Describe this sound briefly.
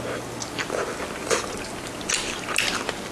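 Close-miked eating sounds of a person chewing and biting rotisserie chicken breast dipped in lingonberry sauce: scattered wet mouth clicks and smacks.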